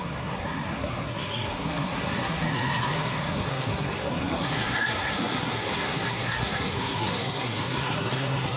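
Road traffic at a busy roundabout: motorcycle and car engines running and passing in a steady mix.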